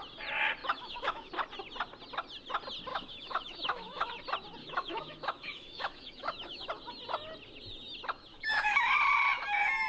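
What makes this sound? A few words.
chicken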